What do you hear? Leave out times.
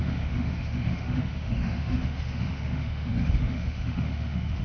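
Bolinder-Munktell tractor engine running steadily while pulling a Rivière Casalis medium-density hay baler that is working as it goes.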